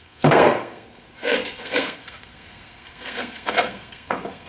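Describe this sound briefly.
Steel leaves of a 1962 Dodge D100 front leaf-spring pack being restacked by hand on a wooden bench.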